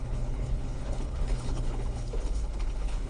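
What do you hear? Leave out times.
Off-road vehicle's engine running low and steady, heard from inside the cab as it crawls over a rough dirt trail.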